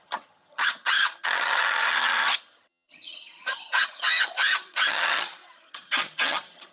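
Power drill driving screws into wooden framing lumber: several quick trigger blips, the motor rising and falling in pitch, then a steady run of about a second as a screw goes in. The pattern comes twice.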